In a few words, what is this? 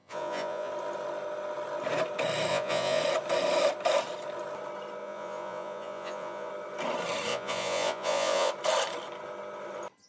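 motor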